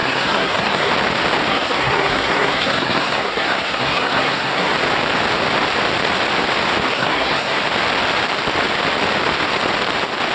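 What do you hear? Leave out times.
Dense, steady crackling of snapping shrimp heard underwater on a coral reef, a continuous mass of tiny clicks.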